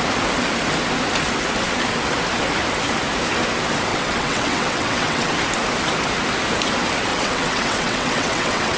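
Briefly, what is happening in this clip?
Heavy rain falling steadily, a constant hiss, with a few sharper drops striking now and then.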